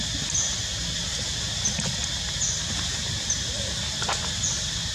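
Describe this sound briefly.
Forest ambience.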